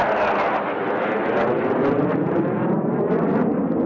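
Fighter jet flying past: loud, steady jet engine noise with a shifting, phasing sweep in its tone as it passes.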